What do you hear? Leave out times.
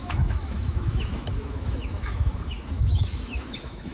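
Small birds giving short, high chirps now and then, over a faint steady high insect drone and a low rumble.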